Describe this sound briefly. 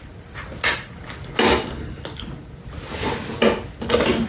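Metal kitchen scissors and tongs clicking and clinking against ceramic plates as food is cut up: about five sharp clicks spread apart.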